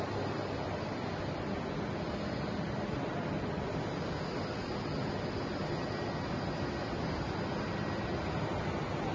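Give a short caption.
Steady machinery noise of an EPE foam sheet extrusion line running, with its motors and blower going as foam sheet is produced.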